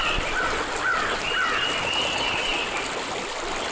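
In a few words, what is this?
stream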